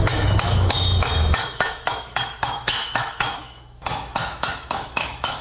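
Hammer blows on a BMX frame, a quick steady series of metal-on-metal strikes at about three to four a second, with a short pause about three and a half seconds in. A metallic ring hangs over the first few blows.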